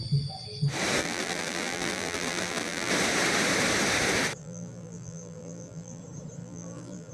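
An even rushing hiss, like wind or running water, cuts in about half a second in and stops abruptly about three and a half seconds later. It is followed by faint insects trilling steadily.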